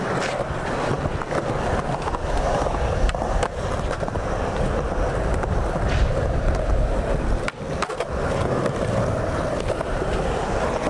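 Skateboard wheels rolling on smooth concrete, a steady rumbling rush, with a few sharp knocks at about four, six and eight seconds in.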